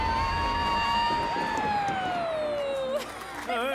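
A long, high held vocal cry that holds one pitch, then slides down over the second half, over the low rumble of a bowling ball rolling down the lane in the first part. Excited voices break in near the end.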